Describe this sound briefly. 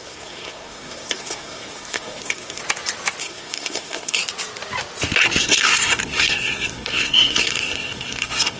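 A kitchen knife cutting food on a paper plate: quick ticks and scrapes of the blade against the plate.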